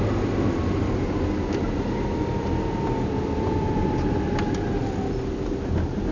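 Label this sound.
car interior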